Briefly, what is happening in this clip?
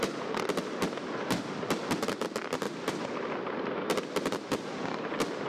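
Professional fireworks display: aerial firework shells bursting in a dense, continuous barrage, many sharp bangs over a steady din of explosions.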